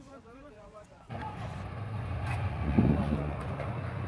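Truck engine running with a low steady hum, cutting in suddenly about a second in and slowly growing louder, after faint voices at the start.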